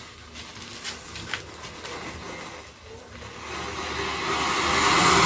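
Safety matches flaring one after another, with a few short fizzing crackles. From about three seconds in, a rushing hiss grows steadily louder as the heated metal can on the toy truck vents and bursts into a jet of flame.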